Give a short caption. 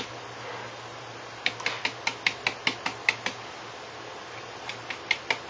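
Bristle brush stippling thick rust effects paste onto bookboard.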